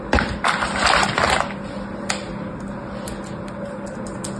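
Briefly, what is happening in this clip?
Thin carved soap shavings being crushed and snapped between the fingers, giving three short spells of crisp crackling and scattered single ticks in between.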